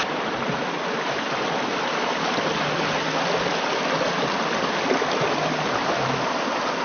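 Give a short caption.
Shallow rocky stream running over stones and small rapids: a steady rushing babble of water.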